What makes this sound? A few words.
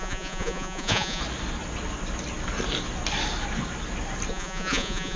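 spoon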